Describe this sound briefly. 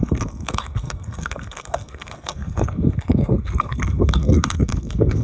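German Shepherd chewing and gnawing a chunk of raw deer meat, with many sharp crunches and clicks of its teeth scattered throughout.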